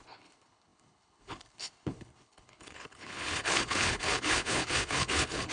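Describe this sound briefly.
A knife sawing through a freshly baked whole-grain rye and wheat loaf on a plastic cutting board.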